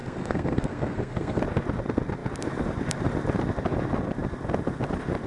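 Snowmobile riding along a snow trail at speed, its engine droning steadily under heavy wind buffeting on the microphone.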